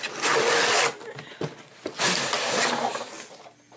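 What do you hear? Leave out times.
Cardboard rubbing and scraping as the inner tray of a toy blaster box is slid out of its printed sleeve, in two rough bursts.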